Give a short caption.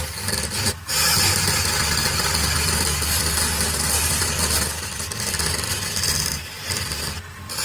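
Hand-held chisel cutting and scraping a small wooden vase spinning on a wood lathe, over the lathe's steady hum. The cutting noise breaks off briefly a few times as the tool is lifted from the wood.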